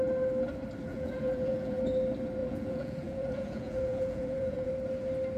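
Tram wheels squealing on curved street track: one steady, held squeal tone over the low rumble of the moving tram.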